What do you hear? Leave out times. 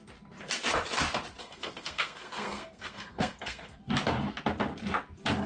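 Cardboard and plastic toy packaging rustling, crinkling and scraping as it is pulled apart by hand, in irregular bursts of handling noise.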